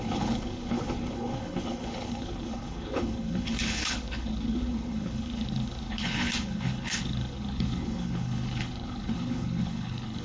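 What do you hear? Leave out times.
Two Beyblade X spinning tops whirring steadily on the plastic stadium floor.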